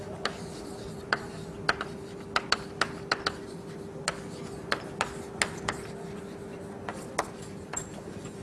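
Chalk writing on a blackboard: irregular sharp taps and clicks as the chalk strikes and lifts off the board letter by letter, over a faint steady hum.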